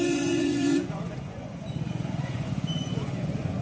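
A vehicle horn sounds once, a steady two-note honk lasting about a second. After it comes the low, even rumble of motorcycle and car engines in street traffic.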